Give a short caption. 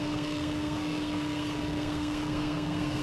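Avro Vulcan's Rolls-Royce Olympus turbojet engines on a ground run. They start with a steady high whine.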